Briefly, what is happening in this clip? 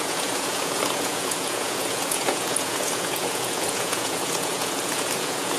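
Steady rain falling on forest foliage.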